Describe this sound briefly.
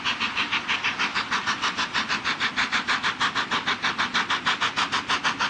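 LMS Black 5 4-6-0 steam locomotive, a two-cylinder engine, working a passenger train with rapid, even exhaust beats that grow steadily louder as it approaches.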